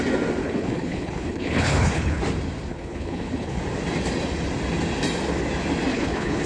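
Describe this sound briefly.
Steel open-top coal hopper cars of a freight train rolling past.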